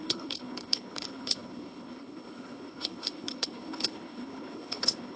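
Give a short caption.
Kitchen knife slicing an onion on a bamboo cutting board.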